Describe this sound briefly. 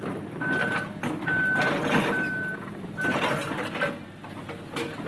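Caterpillar hydraulic excavator running, its bucket scraping and clattering through a pile of broken rock with many sharp knocks.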